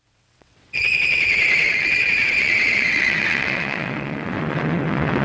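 A brief silence, then, about a second in, a shrill whistle-like tone starts suddenly and slides slowly down in pitch as it fades over about three seconds, over a steady rushing noise.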